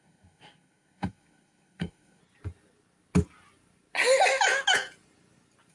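A row of five sharp clicks, about one every three-quarters of a second, then a second-long burst of a person's voice about two-thirds of the way through.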